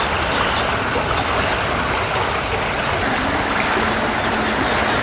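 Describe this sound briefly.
Steady rush of flowing river water, with runs of short, high bird chirps now and then.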